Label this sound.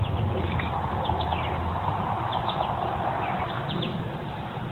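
blowing breath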